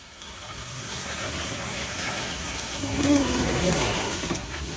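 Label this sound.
car engine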